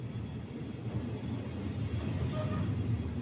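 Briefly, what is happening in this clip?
A freight train of railway tank wagons rolling past, a steady rumble of steel wheels on the rails.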